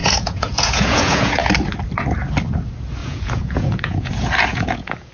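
Cat chewing a small Ciao Churu Bits treat picked up from the floor: a run of faint crunches and small sharp clicks.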